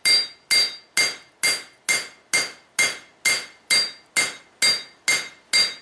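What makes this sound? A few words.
hammer on anvil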